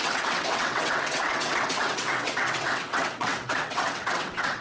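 Audience applauding: a small seated crowd clapping steadily, thinning out near the end.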